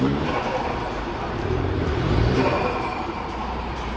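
Ford Focus ST and Fiesta ST hatchbacks driving slowly past, their engines rising in pitch as they pull away, once near the start and again about two seconds in, loudest around halfway.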